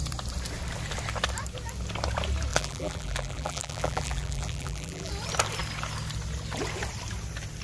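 Fish frying in oil in a pan over a wood fire: a steady sizzle broken by scattered small crackles and pops.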